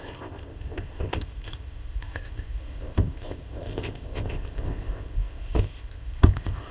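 A plastic kayak being paddled and pushed through a shallow, log-choked channel: irregular paddle splashes with knocks and scrapes against the hull and branches, and one loud thump about six seconds in.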